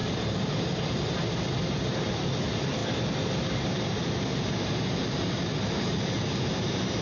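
Steady cabin noise of an Embraer E175 in its climb after takeoff: the wing-mounted GE CF34 turbofan engines and rushing air heard inside the cabin, an even low rumble with a faint steady hum.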